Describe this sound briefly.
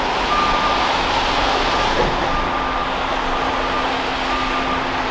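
Diesel engines of a Volvo tracked excavator and a Volvo articulated dump truck running.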